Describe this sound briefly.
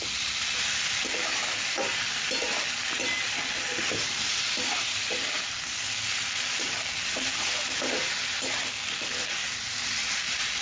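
Mixed vegetables in mustard paste sizzling in hot mustard oil in a kadai, with a metal spatula scraping and knocking against the pan as they are stirred and fried down with the spices.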